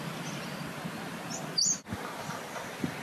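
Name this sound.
paint sprayer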